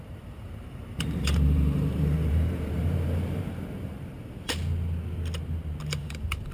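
An airsoft sniper rifle fires once about four and a half seconds in: a single sharp snap, the loudest sound here. A run of light clicks follows. A low rumble runs underneath from early on.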